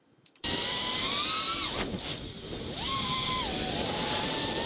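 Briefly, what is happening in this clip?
Racing miniquad's brushless motors and propellers whining, the pitch rising and falling as it flies a roll.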